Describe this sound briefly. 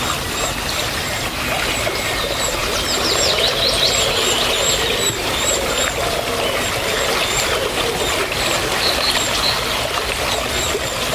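A small river trickling and pouring past an old wooden weir, a steady sound of running water.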